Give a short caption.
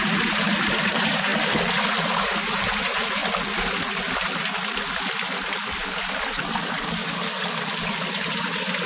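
Spring water running over stone steps and spilling from a small stone basin: a steady trickle and splash.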